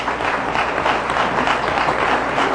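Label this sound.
applause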